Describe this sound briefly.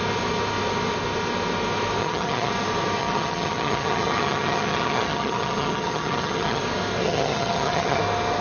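Steady drone of running machinery with several steady whining tones on top.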